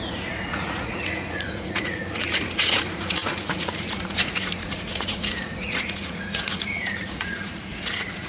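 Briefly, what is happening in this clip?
Baird's tapir foraging at the fence: scattered rustles and soft clicks as it nuzzles the leaf litter and chews. Birds give repeated short falling chirps in the background.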